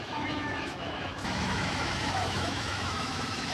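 Urban outdoor background noise: a steady hum of road traffic with faint voices. About a second in, the background changes abruptly to a denser, steadier hiss.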